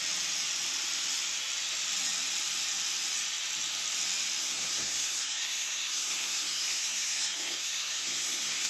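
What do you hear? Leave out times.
Steady hiss throughout, with a few faint clicks of metal parts as a sewing machine's hook assembly is handled.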